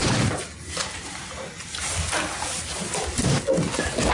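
Papers rustling and being handled at a lectern microphone, with a few short knocks and a dull thump near the end as things are picked up and set down on the lectern.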